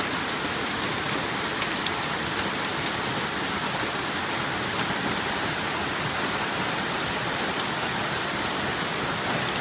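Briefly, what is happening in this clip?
Heavy rain pouring steadily onto a wooden deck and leafy trees.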